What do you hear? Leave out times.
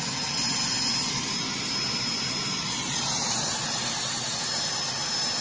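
Model gas-turbine engine of a scale Lama helicopter running at full throttle: a steady jet whine whose high tones slowly rise in pitch.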